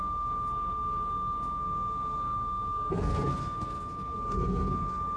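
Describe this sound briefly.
A steady high-pitched tone over a low rumble heard inside a vehicle cab.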